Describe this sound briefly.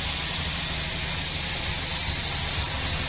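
A Bandsaw36 band sawmill running and sawing a mahogany log. Its steady low motor hum sits under a continuous higher-pitched blade hiss that does not change.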